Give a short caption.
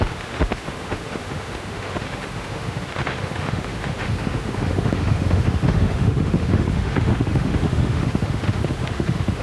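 Hiss and low hum of an old optical film soundtrack.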